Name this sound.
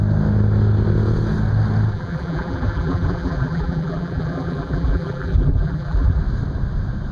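vehicle engine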